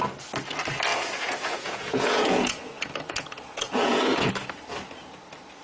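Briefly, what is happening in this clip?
Plastic Lego bricks clicking, knocking and rubbing as a Lego safe is handled and its parts are worked open.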